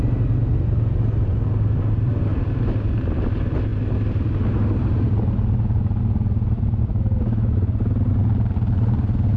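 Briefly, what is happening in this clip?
Motor vehicle engine running steadily under way.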